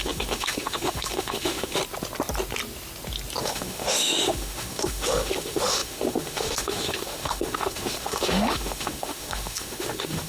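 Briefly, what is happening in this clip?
Close-miked chewing and biting, mostly on braised pork belly, with wet mouth sounds and irregular crunchy bites.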